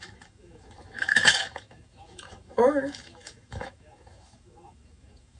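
A wallet being pushed into a purse pouch: scattered rustling and handling sounds, with a louder rustle about one and a half seconds in. A short vocal sound follows about two and a half seconds in, then a single click.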